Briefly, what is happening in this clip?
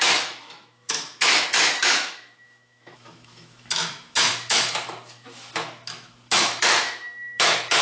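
Steel body hammer striking a sheet-steel patch panel clamped over a wooden and steel hammer form, bending its wheel-arch flange down over the buck.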